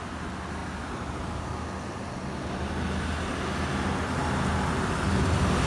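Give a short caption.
Road traffic.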